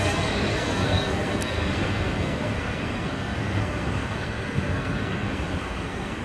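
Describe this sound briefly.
Freight train cars rolling past on the rails, a steady rumble and clatter that slowly fades.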